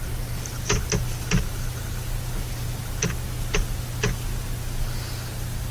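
Six sharp clicks at a computer: three in quick succession about a second in, then three more about half a second apart past the three-second mark, over a faint steady low hum.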